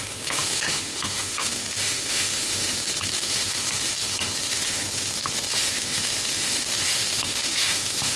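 Sushi rice and fish sizzling in oil in a frying pan on high heat, with a wooden spatula scraping and knocking against the pan as it stir-fries and breaks up the rice. A steady sizzle carries frequent sharp clicks from the spatula.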